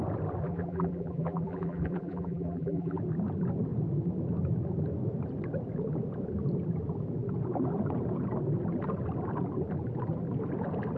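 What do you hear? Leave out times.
Aquarium water bubbling and gurgling steadily, with small scattered bubble pops.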